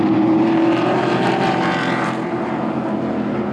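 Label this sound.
race truck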